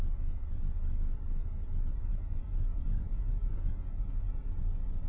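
Steady low rumble of a vehicle driving over a graded dirt road, heard from inside the cab.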